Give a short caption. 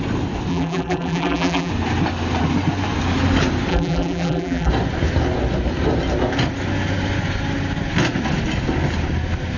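Hydraulic crawler excavator's diesel engine running steadily under digging load, with scattered clanks and knocks as the steel bucket scrapes into rocky dirt.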